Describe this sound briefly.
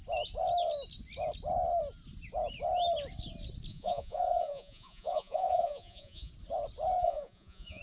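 Spotted doves cooing.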